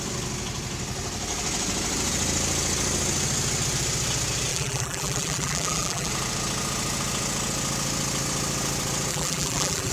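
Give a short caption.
Engine of a small wooden river boat running underway, a steady low drone whose pitch shifts up and down a few times as the engine speed changes.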